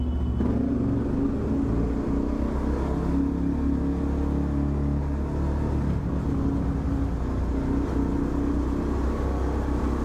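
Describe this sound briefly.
Suzuki DR-Z400SM's single-cylinder four-stroke engine running steadily under way inside a concrete tunnel, its pitch wavering a little.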